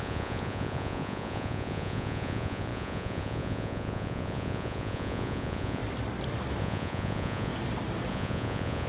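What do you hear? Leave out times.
Distant train running along the far bank, a steady low rumble that does not change, mixed with wind on the microphone and the wash of the river.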